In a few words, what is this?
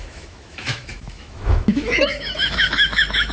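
laughter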